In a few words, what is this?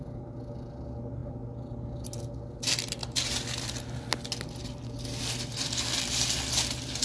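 dry leaves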